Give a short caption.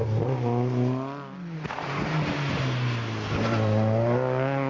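Racing car engines at full throttle, the engine note repeatedly climbing through the revs and dropping back at gear changes and lifts.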